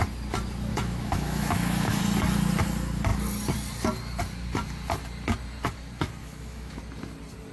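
Hammer blows struck in a quick, even series, about three a second, stopping a little after six seconds in, over a steady low hum.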